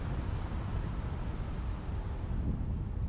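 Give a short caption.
Paramotor in flight low over a field: loud, steady rushing of wind on the microphone, heaviest in the low range.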